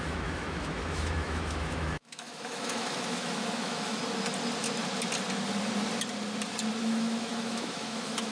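A steady mechanical hum and noise with a few light clicks. It cuts out abruptly for a moment about two seconds in, then returns without its low rumble.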